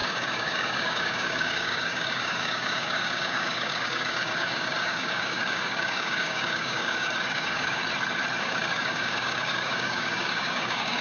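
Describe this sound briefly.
Boeing B-29 Superfortress's four Wright R-3350 radial engines running loud and steady as the bomber taxis.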